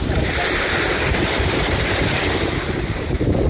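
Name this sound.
ocean surf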